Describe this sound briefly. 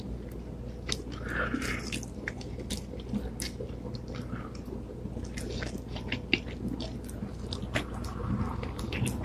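A person chewing and biting fried chicken, faint and close up: scattered short crunches and mouth clicks.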